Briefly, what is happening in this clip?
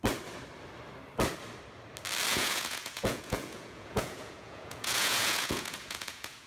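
Aerial fireworks bursting overhead.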